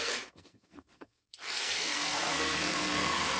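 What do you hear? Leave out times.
Cordless jigsaw cutting through hardwood plywood.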